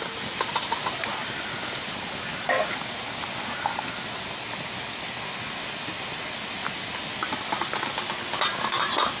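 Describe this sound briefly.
Open wood campfire hissing and crackling under a hanging camp kettle.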